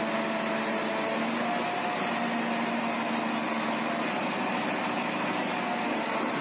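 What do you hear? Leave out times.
Heavy diesel excavator engine running steadily under load while towing a Komatsu PC450 excavator, whose steel tracks roll and grind over the gravel.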